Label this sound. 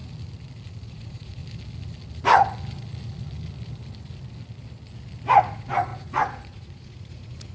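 dog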